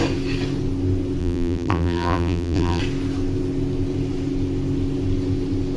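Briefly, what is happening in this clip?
Metal spatula scraping and stirring through thick masala and fried egg halves in a pan.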